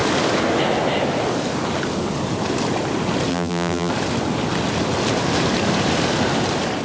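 Ocean surf breaking and washing up a sandy beach in a steady rush.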